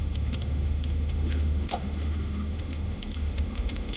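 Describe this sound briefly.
Scattered light metallic clicks and taps of a spanner turning the spring nuts on a Royal Enfield Bullet's clutch pressure plate as they are tightened down.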